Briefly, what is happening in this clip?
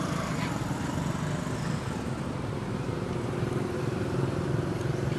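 A motor vehicle's engine running steadily, a low rumble.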